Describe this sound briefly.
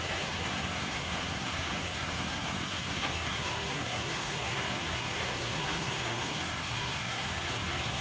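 Small gasoline engine on a homemade band sawmill idling steadily. A few sharp knocks sound over it.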